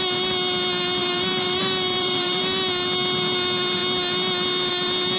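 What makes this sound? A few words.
model engine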